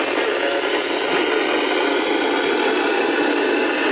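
Amateur radio receiver's speaker giving out steady, loud FM static while tuned to the International Space Station's voice downlink, the signal too weak to be heard through it: very difficult reception with the station low on the horizon.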